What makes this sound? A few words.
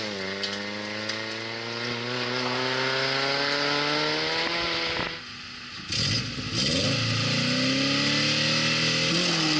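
rally car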